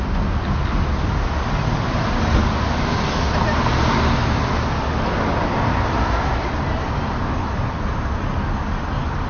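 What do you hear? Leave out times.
City street traffic: a steady rumble of passing cars and buses.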